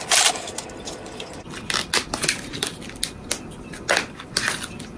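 Plastic packaging of a marker set being handled and opened: scattered crinkles and sharp clicks, with a louder crackle about half a second in and another about four seconds in.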